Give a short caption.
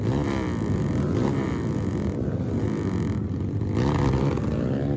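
Several modified motorcycles with aftermarket exhausts idling together, with engines being revved again and again, each rev rising and falling in pitch over the steady idle.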